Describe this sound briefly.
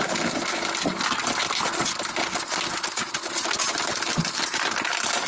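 Vinyl tractor-cab curtain being handled and fitted over the cab frame: irregular rustling, crinkling and light knocks.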